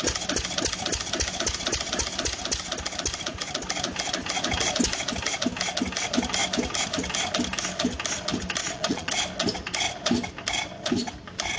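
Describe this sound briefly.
Independent Harvester 2 hp side-shaft stationary engine running, with a rapid, even clatter of its valve gear and igniter.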